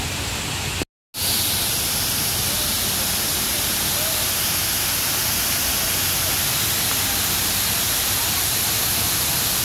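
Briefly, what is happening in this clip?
Artificial waterfall pouring down a steep rock-faced wall: a steady rushing hiss of falling water.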